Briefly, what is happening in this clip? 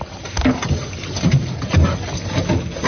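Pigs moving about, with irregular knocks and shuffling of hooves and occasional low grunts.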